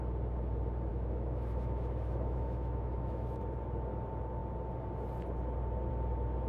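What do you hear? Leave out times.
In-cab noise of a MAN TGX 500 hp straight-six diesel semi-truck cruising on the motorway: a steady low engine drone mixed with road noise.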